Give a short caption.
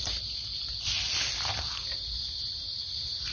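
Forest insects droning in one steady high-pitched band, with a few short scrapes and rustles from a knife digging through leaf litter and soil.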